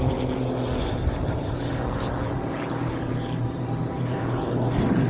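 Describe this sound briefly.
Pitts aerobatic biplane's piston engine and propeller running hard in a vertical climb.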